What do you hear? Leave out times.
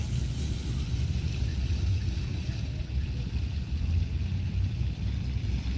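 Water from a fountain's rows of thin jets falling and splashing steadily into its pool, with a low rumble underneath.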